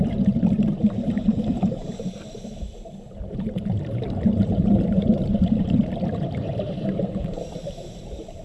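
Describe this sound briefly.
Scuba diver breathing through a regulator underwater: a brief hiss on each inhalation.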